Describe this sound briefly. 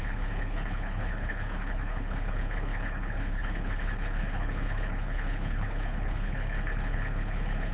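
Motor vehicle engine idling steadily, a low hum with a rumbling body.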